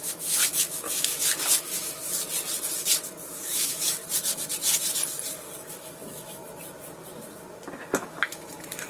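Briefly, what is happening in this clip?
Small metal parts of an ABU Ambassadeur 2500C baitcasting reel being handled and worked: scattered sharp clicks and clinks.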